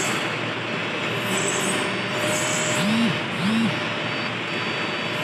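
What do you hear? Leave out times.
Oertli CataRhex 3 phacoemulsification machine running in phaco mode under foot-pedal control, giving a steady mechanical noise.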